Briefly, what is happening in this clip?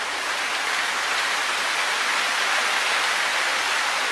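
Wind rustling through tree leaves.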